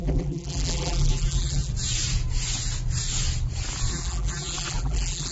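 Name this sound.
rubbing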